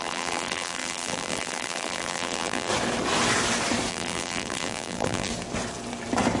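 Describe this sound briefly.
Chicken with freshly added yogurt sizzling in hot oil in a karahi as a wooden spoon stirs it, with a few sharp knocks of the spoon against the pan.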